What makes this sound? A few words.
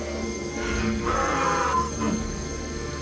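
CNC mill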